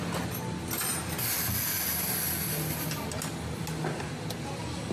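Small clicks and light rattles of hands unclipping and handling the fuel injector connectors on a Toyota Corolla engine, with a hiss lasting about a second and a half near the middle.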